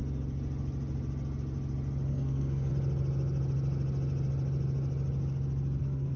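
Robinson light helicopter's engine and rotors, heard from inside the cabin as a steady low hum, during takeoff and climb-out; the sound swells slightly about two and a half seconds in.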